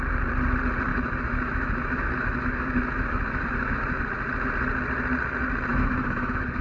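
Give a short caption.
Aprilia RSV4's V4 engine running at a steady, even pace as the motorcycle rolls along, with no revving.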